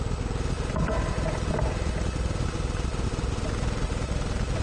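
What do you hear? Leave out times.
Steady low rumbling noise on a rifle-mounted camera's microphone.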